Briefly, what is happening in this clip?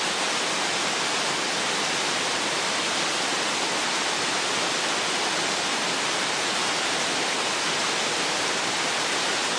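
Steady rush of flowing river water, an even noise with no breaks or changes in level.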